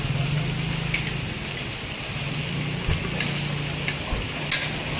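Patties and sliced meat sizzling on a flat-top griddle, with a steady low hum underneath. A few sharp clicks, the loudest near the end, as metal tongs handle the meat.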